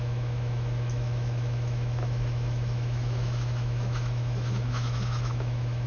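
A steady low hum throughout. Faint short whirring bursts come about three to five and a half seconds in, as the two-axis RC servos of the pan-tilt camera mount turn to follow the moving target.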